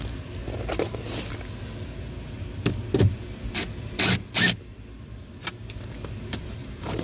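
Cordless drill/driver with a socket spinning a 10 mm nut down onto a ground stud in short bursts, with small clicks and taps of metal parts. The two sharpest bursts come about four and a half seconds in, over a low steady hum.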